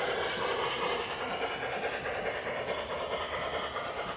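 G-scale model steam locomotive pulling tank wagons along garden track, making a steady running clatter of wheels on rail.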